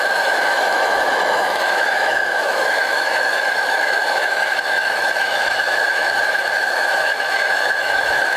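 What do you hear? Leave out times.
Pressure washer jet spraying underwater in a pool, heard from below the surface.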